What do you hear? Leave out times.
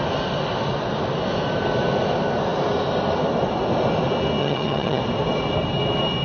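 Twin Pratt & Whitney F119 turbofan engines of an F-22A Raptor at taxi power.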